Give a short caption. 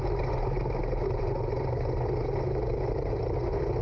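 Racing kart engine running steadily at racing speed, heard up close from on board the kart as it laps the circuit.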